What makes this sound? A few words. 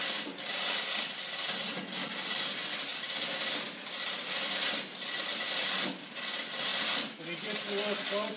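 mechanical clatter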